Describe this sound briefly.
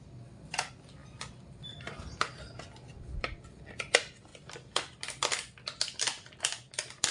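Thin plastic bags rustling and crinkling as they are handled, in long stretches.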